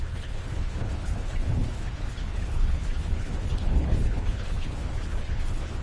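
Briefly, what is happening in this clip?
Rain falling steadily on a roof, individual drops ticking through a dense hiss, over a continuous low rumble of thunder that swells several times.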